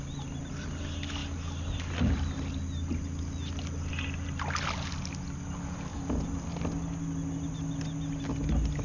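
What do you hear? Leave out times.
A small boat motor running steadily with a low hum.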